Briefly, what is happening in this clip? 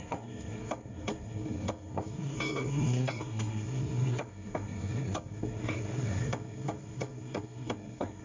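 Cleaver chopping raw chicken on a wooden log chopping block.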